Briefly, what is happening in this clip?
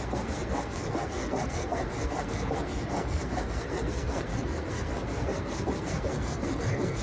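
Folding pruning saw cutting through a branch by hand, in steady, rhythmic back-and-forth strokes.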